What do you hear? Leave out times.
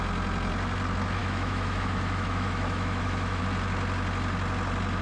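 Case 686G telehandler's diesel engine running steadily as the machine drives, heard from the operator's seat, its pitch shifting a few times.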